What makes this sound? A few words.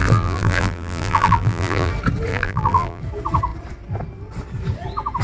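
bird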